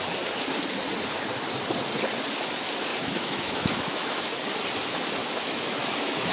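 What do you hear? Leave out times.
Sea surf washing against a rocky shore, a steady rushing noise with wind on the microphone.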